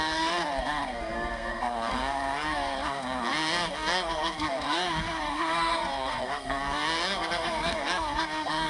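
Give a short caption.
Chinese-made 125cc four-stroke dirt bike engine revving up and down continuously as it is ridden over rough trail.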